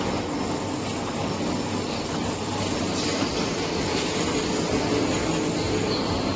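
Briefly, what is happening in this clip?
Horizontal flow-wrapping (pillow-pack) machine running, a steady mechanical noise with no pauses or changes in level.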